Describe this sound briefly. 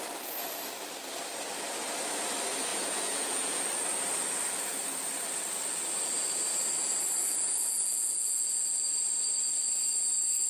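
EU07 electric locomotive hauling passenger coaches approaches and passes close along the platform, growing steadily louder as it nears.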